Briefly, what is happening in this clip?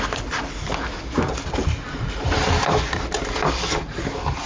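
A paper dust jacket being slid off a large colouring book and the book handled on a wooden table: paper rustling and sliding, with several sharp taps.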